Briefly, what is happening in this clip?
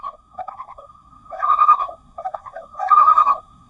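Common loons calling.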